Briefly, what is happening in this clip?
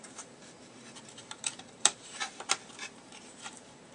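Swivel Sweeper's plastic housing and parts being handled and pried apart while its small motor is lifted out: scattered clicks, scrapes and rubbing.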